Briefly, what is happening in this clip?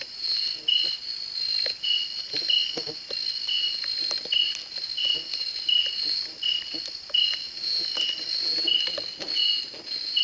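Night insects calling in chorus. One keeps up a steady high-pitched trill.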